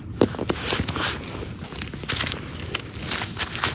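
Handling noise as plastic toy animal figurines are moved by hand over snow and rock: scattered clicks and soft rustles, with a few sharper clicks in the second half.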